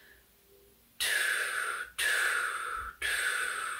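A person blowing a steady stream of air through pursed lips, cut into separate notes by tongue strokes. Three about-one-second breaths start sharply, one after another, beginning about a second in. This is recorder tonguing practised without the instrument.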